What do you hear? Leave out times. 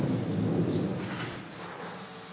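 Handling noise from a handheld microphone on a PA as it is passed between speakers.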